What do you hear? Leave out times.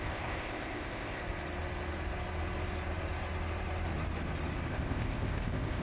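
Kawasaki Ninja H2 SX's supercharged inline-four running steadily while the motorcycle cruises, under heavy wind and road rumble.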